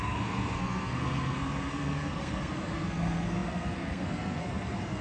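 Sydney Trains Waratah electric train pulling out of the platform and moving away, its traction motors and wheels giving a low, slightly gliding hum over a steady rumbling noise.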